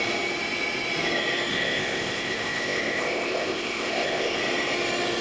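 Piranha PVC-4005 12 V, 60 W handheld car vacuum cleaner running steadily, its motor giving a high whine that dips slightly in pitch about one and a half seconds in, as its nozzle is worked over a fabric car seat.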